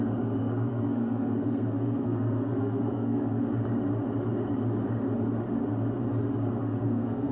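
A steady low hum of room background noise, with only a few faint ticks as a pen draws a line along a scale ruler on paper.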